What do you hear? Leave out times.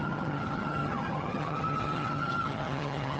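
Vekoma Boomerang roller coaster train running through its inversions on the steel track.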